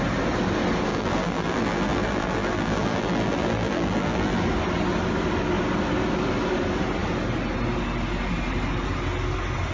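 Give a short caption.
Indistinct voices of people talking over a steady low hum of equipment.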